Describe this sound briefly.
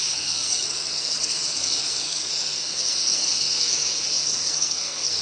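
Steady high-pitched shrill drone of insects, unbroken throughout.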